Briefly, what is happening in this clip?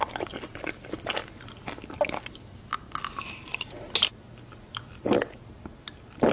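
Close-miked biting and chewing of a green-coated ice cream bar, with irregular crunches and crackles of the hard coating.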